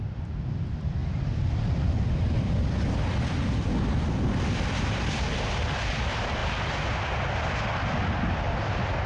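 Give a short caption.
Airbus A350 jet engines (Rolls-Royce Trent XWB) on the landing roll-out.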